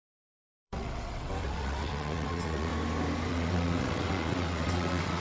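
About a second of dead silence, then a truck engine sound cuts in abruptly and runs steadily, with a deep hum and a faint whine slowly rising in pitch.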